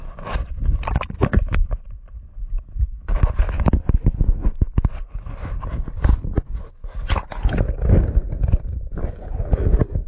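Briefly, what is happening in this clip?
Water sloshing and gurgling against the camera as a diver swims and moves underwater, in irregular surges of splashing and bubbling with a low rumble.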